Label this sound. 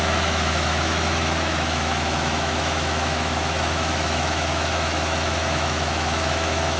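excavator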